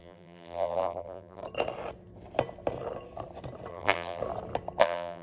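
Chickpeas sliding and tumbling from a ceramic bowl into a glass bowl as a wooden spatula scrapes them along, with three sharp knocks of the spatula against the bowls, the loudest about five seconds in.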